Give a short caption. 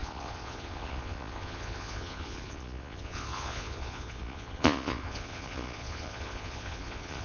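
Bow-tie pasta in a thick creamy tomato sauce being stirred and turned with a spatula in a nonstick pan.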